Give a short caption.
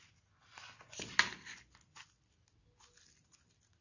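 Plastic toy slime containers being handled and opened, with slime peeled out of them.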